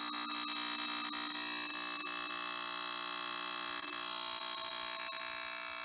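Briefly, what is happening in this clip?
Grinding wheel grinding the splines of a hardened steel tractor shaft while the shaft is fed slowly under it: a loud, steady whine with several tones.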